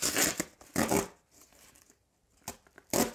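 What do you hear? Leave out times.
Cardboard book mailer being torn open and handled: a run of short tearing and rustling sounds.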